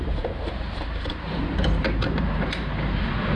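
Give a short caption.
Scattered clicks and knocks of plastic parts being handled as the impeller housing of a Dolphin pool-cleaning robot is taken apart, over a steady noise.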